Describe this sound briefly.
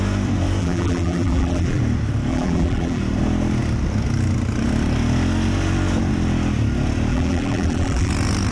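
Off-road vehicle engine running on the trail, its pitch rising and falling as the throttle is worked.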